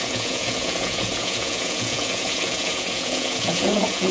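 Chicken pieces in a spiced yogurt masala sizzling steadily in an aluminium pressure-cooker pot, the yogurt having let out its water.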